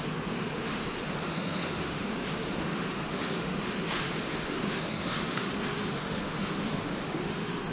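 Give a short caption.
Crickets chirping faintly: a high, thin trill repeating in short pieces with slight shifts in pitch, over near-silent woods.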